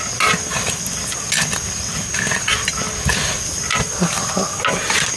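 Metal ladle stirring and turning cooked biryani rice in a large metal pot, with a handful of scattered scrapes and clinks against the pot. A steady high insect trill runs behind it.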